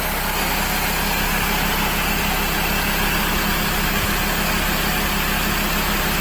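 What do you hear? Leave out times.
Isuzu 4JJ1 four-cylinder turbodiesel idling steadily during a forced diesel particulate filter regeneration, with a hiss from the exhaust.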